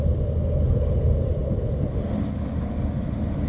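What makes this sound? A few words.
locomotive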